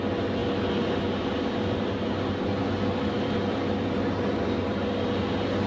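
Steady drone of an aircraft's engine heard inside its cabin, with a constant whine held on one pitch.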